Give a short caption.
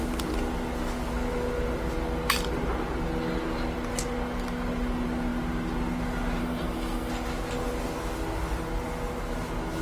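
1950 Otis single-speed traction elevator running down, heard from inside the cab: a steady machine hum from the hoist motor over the rumble of travel, with the cab's ventilation fan running.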